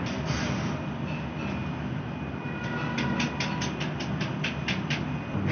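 Steady low machine hum, with a quick run of about ten sharp clicks between three and five seconds in.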